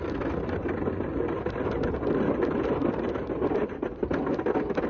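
Plow truck's engine running steadily while it pushes snow down a driveway, with a constant rushing noise and many scattered sharp clicks.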